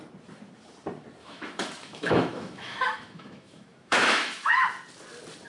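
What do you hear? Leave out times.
Irregular sharp knocks and bangs.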